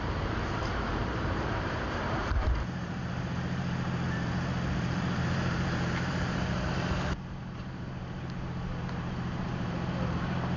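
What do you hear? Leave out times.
Street ambience with traffic noise and a steady low hum of idling vehicle engines. The sound changes abruptly a few times.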